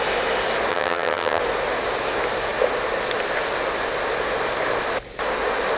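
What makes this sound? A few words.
background noise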